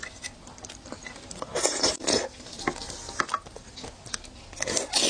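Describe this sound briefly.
Close-miked eating of raw seafood: wet chewing, lip smacks and mouth clicks, with a few short, louder noisy bursts.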